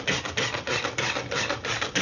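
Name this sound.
spray bottle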